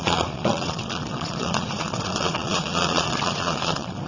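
Clear plastic zip-top bag crinkling and rustling as it is handled, with irregular small crackles throughout.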